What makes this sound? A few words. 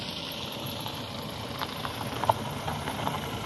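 car engine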